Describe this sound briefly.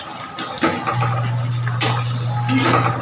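Metal ladle stirring a simmering coconut-milk fish broth in a metal pan.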